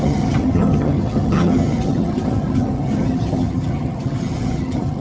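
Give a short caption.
Gym room noise.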